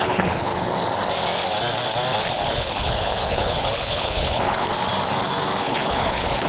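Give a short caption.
String trimmer running steadily while cutting grass, in several short clips joined together.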